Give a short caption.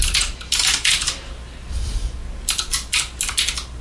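Computer keyboard being typed on fast, in bursts of rapid keystrokes with short pauses between.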